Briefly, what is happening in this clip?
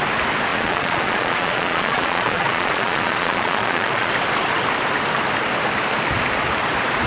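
Small waterfall pouring over rocks into a stream: a steady, even rushing of water.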